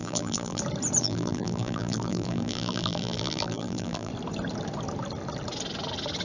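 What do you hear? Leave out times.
Bird-bath fountain trickling steadily.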